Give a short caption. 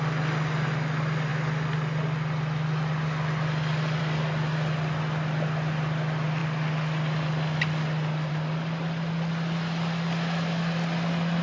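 Steady low motor drone over a soft even wash of sea and wind.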